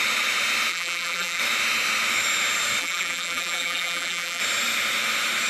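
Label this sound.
hot-air dryer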